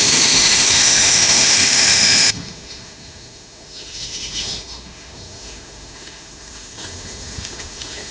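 Small LPG transfer pump running as it pushes gas from a domestic cylinder through its inline filter into the car's tank, a steady mechanical noise with a strong hiss. It cuts off suddenly about two and a half seconds in, leaving only faint background noise.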